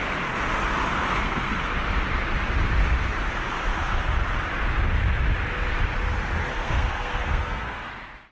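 Boeing 787-9 jet engines rushing as the airliner rolls out on the runway after touchdown, with a low rumble that swells in the middle. The sound fades and then cuts off near the end.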